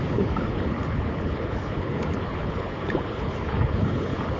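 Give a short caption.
Wind on the microphone over small river waves lapping, with a few light splashes and taps.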